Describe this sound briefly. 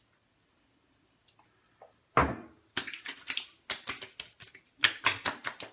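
Hands slapping and patting splash-on aftershave onto the face and neck: a quick, irregular run of sharp skin pats.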